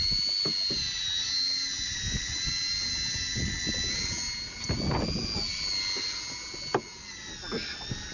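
A boat engine running with a steady high whine that wavers slightly in pitch, over low rumbling, with a sharp knock about six and a half seconds in.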